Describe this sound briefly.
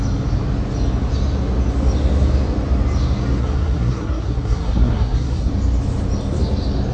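Steady low-pitched background hum.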